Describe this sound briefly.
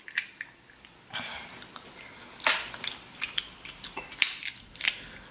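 A person eating sauced snow crab legs close to the microphone: chewing and sucking the meat from the shells and pulling shell pieces apart, with irregular wet clicks and small crunches.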